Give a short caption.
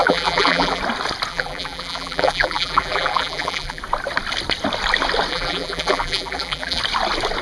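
Kayak paddle strokes.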